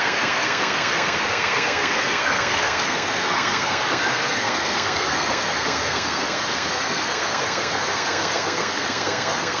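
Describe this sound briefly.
Heavy downpour: a steady, even rush of rain on the flooded pavement and on the tarpaulin canopies overhead, with water streaming off the canopy edges.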